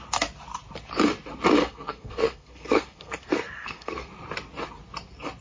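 A person biting into a chocolate-coated Fox's Party Ring biscuit with a sharp snap, then crunching and chewing it, about two crunches a second, growing softer toward the end.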